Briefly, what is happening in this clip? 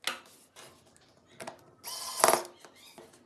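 Small clicks, taps and light scrapes of tweezers and fingers handling a smartphone's circuit board, internal parts and plastic midframe on a table, irregularly spaced.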